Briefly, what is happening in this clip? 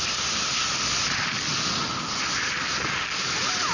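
Power boat running at speed through choppy water: a loud, steady rush of wind buffeting the microphone and water spraying off the hull.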